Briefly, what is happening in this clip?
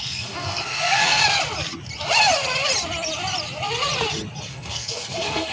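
Human voices talking and exclaiming in phrases, with rising and falling pitch.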